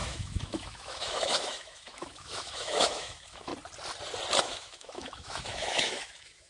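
Muddy water splashing and sloshing as a plastic bucket is swung through a shallow pool to bail it out, a surge about every second and a half, five in all, stopping near the end.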